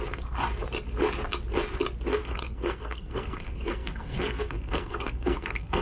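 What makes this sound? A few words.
eating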